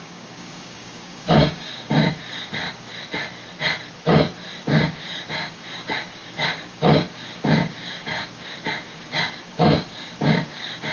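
A person panting heavily, about two quick gasping breaths a second, starting about a second in.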